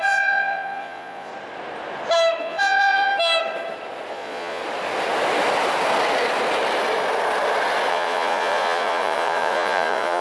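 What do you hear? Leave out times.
Electric locomotive hauling passenger coaches sounds two signals on its two-tone horn, each stepping between a low and a high note.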